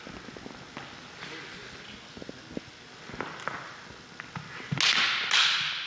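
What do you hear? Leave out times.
Longswords clashing in sparring.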